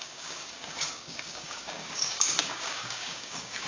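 A bed bug detection dog searching a room, with short sniffing and movement sounds, including a few brief sharp bursts about half a second in and again around two seconds in.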